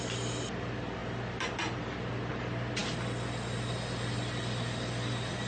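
Metal spatula scraping along a steel ice cream roll cold plate as it pushes under a strip of frozen ice cream and rolls it up, with a few short sharp scrapes, two of them close together about one and a half seconds in. A steady low hum runs underneath.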